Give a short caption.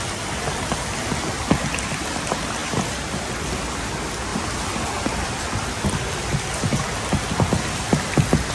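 Meltwater dripping from the ice ceiling of a glacier cave into the water below: a steady patter of many drops, with sharper single drips standing out now and then.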